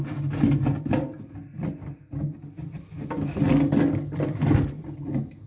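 Plastic clicks, knocks and scraping as the green plastic flush valve of a Dudley Vantage concealed cistern, just released from its base with an anticlockwise turn, is handled and worked loose inside the cistern.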